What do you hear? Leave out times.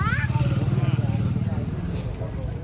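Busy street noise: a steady low rumble of passing motorcycle engines.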